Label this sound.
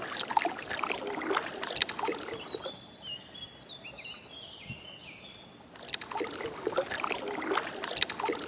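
kayak paddle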